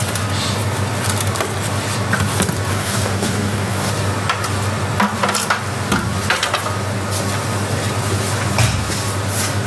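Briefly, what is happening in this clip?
Scattered light knocks and clicks of a screwdriver and water-heater parts being handled on a workbench, over a steady low hum.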